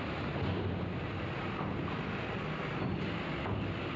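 Steady, heavy rumble of a large coach bus's diesel engine as it drives up a steel ferry loading ramp.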